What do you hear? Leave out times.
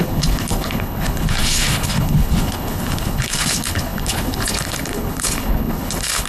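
Wrappers of 2023 Bowman Mega Box baseball card packs crinkling as the packs are handled, in short bursts.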